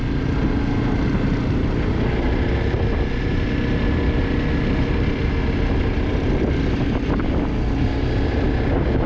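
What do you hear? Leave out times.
Single-cylinder dual-sport dirt bike engine running under way, its pitch rising and falling with the throttle, with wind rushing over the microphone.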